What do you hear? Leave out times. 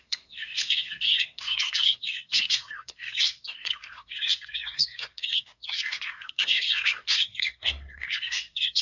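Budgerigars chattering and warbling: a continuous stream of chirps, squeaks and sharp clicks.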